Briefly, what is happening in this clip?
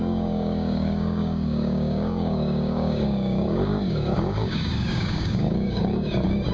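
ATV engines running while wading through deep water.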